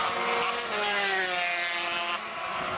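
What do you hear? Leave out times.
Racing motorcycles passing on the circuit, their high engine notes falling in pitch as they go by and rising again between gear changes, several bikes overlapping.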